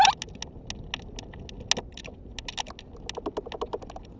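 Flathead screwdriver backing out a sun visor mounting screw: a run of small, irregular metallic clicks and ticks, with one sharper click about two seconds in.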